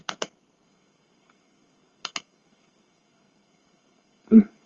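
Computer mouse clicks: a few quick clicks at the start and a close press-and-release pair about two seconds in, with near silence between. A brief soft mouth sound near the end.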